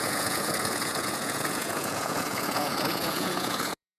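Water gushing steadily from a discharge pipe into a pit, over the steady mechanical rattle of the machinery driving it.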